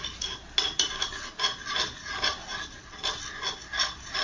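Metal spoon stirring a milky mixture in a glass bowl, faintly scraping and clinking against the glass in irregular strokes about twice a second.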